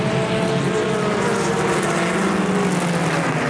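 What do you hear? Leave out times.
A pack of dirt-track race cars, old stock sedans, running together around a dirt oval. Several engines overlap, each rising and falling in pitch as the cars accelerate, lift and pass.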